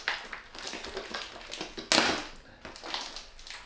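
Kickstand retail packaging being handled and worked open by hand: irregular clicks and crinkling rustles, with a louder burst of crinkling about two seconds in.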